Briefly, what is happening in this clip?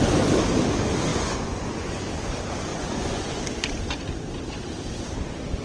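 Ocean surf breaking against jetty rocks, with wind buffeting the microphone.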